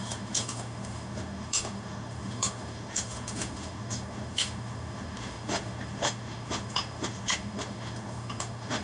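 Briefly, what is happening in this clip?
Eating rice noodles with chopsticks from a ceramic bowl: scattered sharp clicks of the chopsticks against the bowl amid chewing, over a steady low hum.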